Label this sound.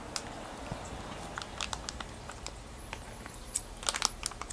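plastic bag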